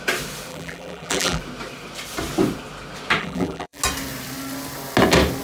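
A few light knocks and handling noises, then, after a cut, hot oil bubbling in a wok with a steady faint hiss. About a second later come two sharp clinks from handling the wok's glass lid, the loudest sounds here.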